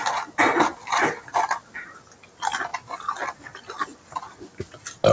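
A man chewing a fast-food meal in short, irregular bursts, with small clatters and rustles from the food and its paper packaging. A loud burp comes in near the end.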